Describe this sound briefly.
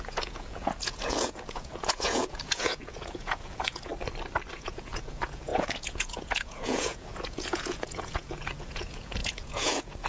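Close-miked eating sounds: wet chewing and lip smacks with many short, sharp clicks, and chopsticks scraping and tapping in a glass food container.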